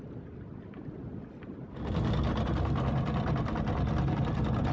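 A boat's motor running loudly over wind and water noise. It comes in suddenly about two seconds in.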